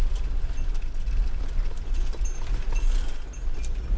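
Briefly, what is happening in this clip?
Steady low rumble of a camper van's engine and tyres, heard from inside the cab while driving, with a couple of brief knocks.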